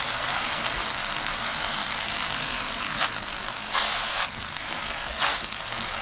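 Steady static-like hiss, with three short, louder bursts of noise in the second half, the middle one lasting about half a second.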